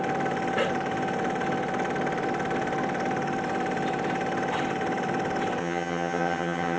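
Super 8 film projector running: a steady mechanical whir and hum with a clear high tone, and a few faint clicks.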